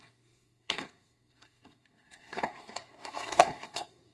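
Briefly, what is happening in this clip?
Cardboard packaging and a paper leaflet being handled.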